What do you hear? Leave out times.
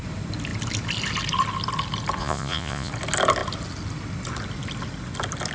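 Coffee poured from a French press into a ceramic mug.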